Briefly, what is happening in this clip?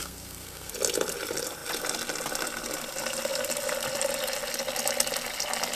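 Steaming hot water poured from a camp-stove cook pot into a glass French press of ground coffee.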